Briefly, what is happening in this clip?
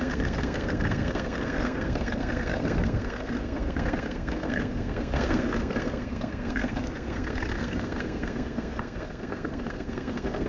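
Mountain bike ridden down a rough trail, heard from a chest-mounted camera: continuous tyre roar and rattling of the bike over the ground.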